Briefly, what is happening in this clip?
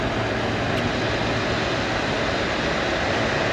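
Jet airliner engines: a steady noise with a faint steady hum in it, slowly growing louder.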